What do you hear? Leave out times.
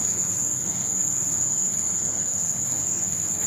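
Steady high-pitched insect trill.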